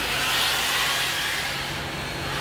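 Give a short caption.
Union Pacific 844, a 4-8-4 steam locomotive, starting away slowly with steam venting at its cylinders.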